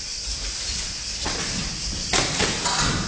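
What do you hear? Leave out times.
Boxing sparring in a ring: irregular slaps and thuds of gloved punches landing and of feet on the ring canvas.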